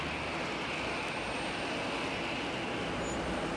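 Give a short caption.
Boeing 747 jumbo jet's four turbofan engines running as it taxis.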